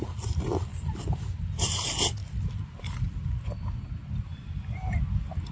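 A macaque biting and chewing a ripe papaya close up, with one loud bite about two seconds in and small chewing clicks around it, over a low steady rumble.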